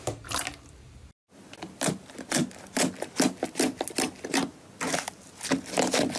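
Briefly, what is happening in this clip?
Hands kneading and squishing slime, a long run of sharp sticky pops and clicks.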